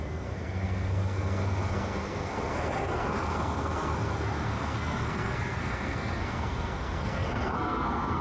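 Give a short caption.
City transit bus engines and road traffic.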